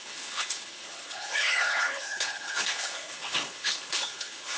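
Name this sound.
cat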